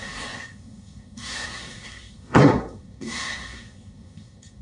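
Hair being brushed out in repeated slow strokes, about one every second and a half. A single loud thunk about halfway through, the loudest sound.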